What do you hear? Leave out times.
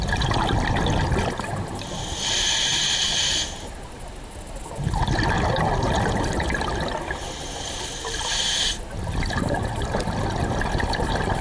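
Scuba diver breathing underwater through a regulator.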